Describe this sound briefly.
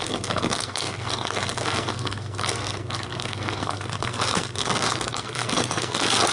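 Snack chip bag crinkling and crackling continuously as a Norwegian Elkhound licks for crumbs deep inside it, its tongue and muzzle working against the bag.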